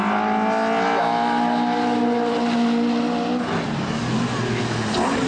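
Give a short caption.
Alfa Romeo race car engines running hard as the cars pass on the circuit. The engine note climbs in pitch.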